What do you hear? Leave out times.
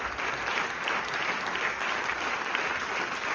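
Large theatre audience applauding at the closing curtain call.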